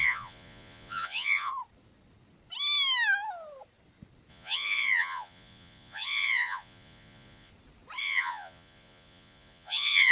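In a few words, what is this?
cat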